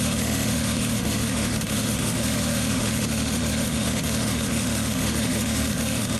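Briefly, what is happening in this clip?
1952 Chevy dump truck's straight-six engine idling steadily on gasoline squeezed into the carburetor from a bottle.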